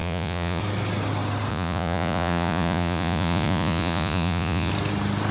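Petrol string trimmer and lawn mower engines running steadily, a continuous engine hum from grounds crews weed whacking and mowing.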